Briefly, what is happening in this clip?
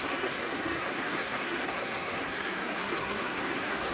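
Two robot vacuums, a Roborock S4 and an iRobot Roomba 655, running at the same time: a steady whir of suction fans and brushes, with a few faint steady tones in it.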